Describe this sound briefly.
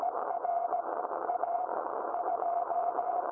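Morse code (CW) from the DK0WCY aurora beacon on 3579 kHz, heard through a Yaesu FT-991A shortwave receiver. A single mid-pitched beep keys on and off at a steady sending pace, with short pauses between groups, over constant band-noise hiss. The beacon is sending its space-weather report: solar flux and the Boulder and Kiel A indices.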